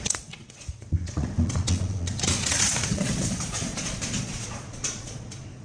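Scottish terrier's claws clicking and scrabbling on a hardwood floor as it runs, a rapid clatter of many ticks, loudest a little after the middle.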